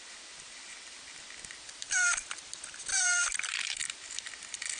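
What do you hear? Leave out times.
Hand assembly of a small cast-iron machine vice: scattered light metal clicks, taps and scrapes as its parts and screws are fitted.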